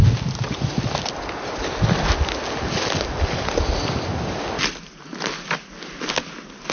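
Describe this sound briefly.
Footsteps and rustling of brush on a forest floor while walking in the dark.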